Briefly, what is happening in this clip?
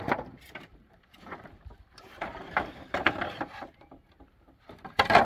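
Loose wooden planks clattering and knocking against each other as they are picked up and dropped onto a pile.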